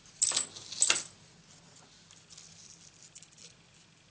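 Scissors snipping twice, trimming a corner off a paper mask, followed by faint handling of the paper.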